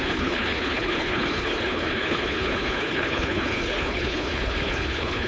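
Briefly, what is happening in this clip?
Container freight train passing close by at speed behind a Siemens Taurus electric locomotive: a steady, unbroken rumble and rattle of the wagons' wheels on the rails.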